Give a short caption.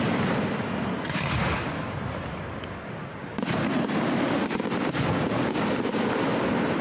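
Fireworks display.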